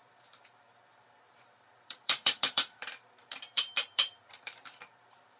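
Sharp metallic clanks of a steel pipe knocking against a steel plate: about a dozen quick knocks, starting a little over one and a half seconds in, some with a short ring.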